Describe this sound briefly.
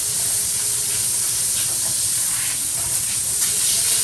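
Oil and pan juices sizzling steadily in a stainless steel skillet, with a spatula stirring through them.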